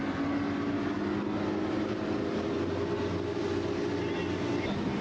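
Speedboat engine running at speed with a steady drone, over the rush of water and wind along the hull.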